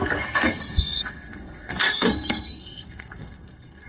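Instant Pot electric pressure cooker lid being turned and unlocked: a click at the start, a soft thump about a second in, and a sharper click about two seconds in, each followed by brief high metallic ringing.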